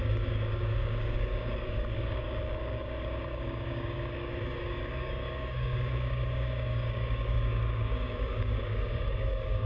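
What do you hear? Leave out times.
Motorcycle riding at road speed: its engine runs under a heavy rush of wind on the microphone, and the engine note slowly rises and falls with speed through the curves.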